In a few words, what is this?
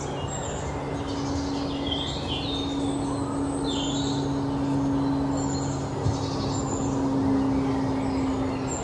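bird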